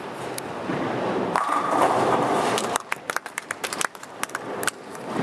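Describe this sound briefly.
Bowling ball rolling down the lane with a steady rumble.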